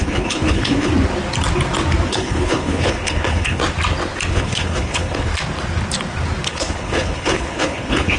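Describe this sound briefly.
Close-up eating sounds.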